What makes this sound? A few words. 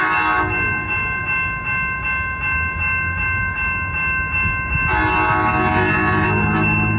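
train horn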